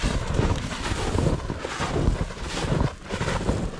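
Footsteps through deep snow at a walking pace, a pulse about twice a second, with wind noise on the microphone.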